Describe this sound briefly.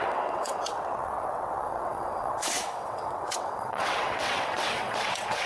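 Suppressed M1895 Nagant revolver firing subsonic 7.62×38mmR rounds into dirt.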